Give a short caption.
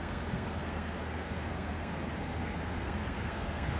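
River rapids rushing steadily over a ledge into a standing wave: a constant wash of whitewater noise with a deep rumble underneath.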